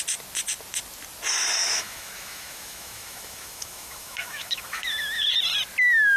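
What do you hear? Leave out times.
Carpathian Shepherd puppy whining.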